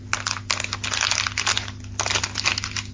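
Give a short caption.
One sharp snip of flush cutters through a thin two-core fan wire.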